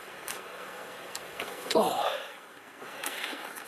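A man's short breathy vocal sound, a grunt or sigh falling in pitch, about halfway through. Faint clicks and handling noise from the handheld camera lie over a steady low hiss.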